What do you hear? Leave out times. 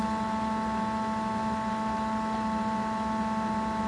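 A steady hum of workshop machinery with several fixed pitches, with scattered light clicks as a T-type ratchet tap wrench is worked back and forth by hand to tap a hole.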